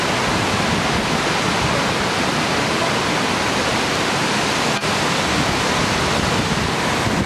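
Steady, even rush of Stewart Falls, a waterfall and its rocky creek cascading, heard close to the base of the falls.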